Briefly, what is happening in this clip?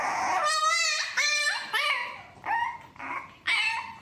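A French bulldog puppy calling out in a string of short yips and whines.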